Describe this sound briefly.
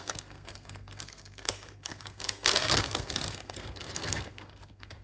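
Plastic zip-lock bag crinkling as it is handled and opened.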